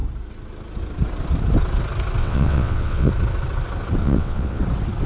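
Camper van driving slowly over a cracked, broken asphalt road: a steady low rumble of engine and tyres with irregular jolts from the rough surface, and a sharp thump right at the start.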